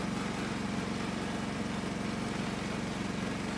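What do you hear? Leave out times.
Riding lawn mower's engine running steadily, holding one even speed with no revving.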